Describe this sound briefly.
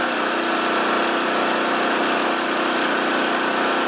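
Honda petrol engine of a Kranzle B 270 T pressure washer running, with the hiss of the high-pressure water jet hitting paving.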